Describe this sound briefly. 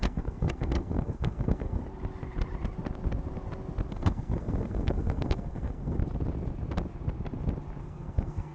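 In-car sound of a Mazda MX-5 race car at racing speed: the engine running hard, its pitch rising and falling with the throttle and gear changes, under heavy wind and road noise buffeting the microphone.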